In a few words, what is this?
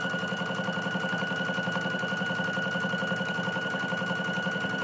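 sewing machine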